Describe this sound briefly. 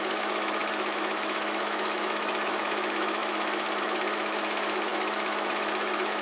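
Home-movie film projector running steadily: a constant mechanical whirr of the film transport.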